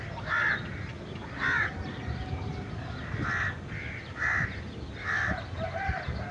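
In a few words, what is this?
crow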